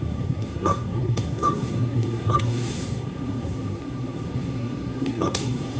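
ATM keypad beeping as keys are pressed: four short, identical beeps about a second apart while the PIN is typed in. A fifth beep with a click comes near the end as an on-screen menu button is pressed. A steady low hum runs underneath.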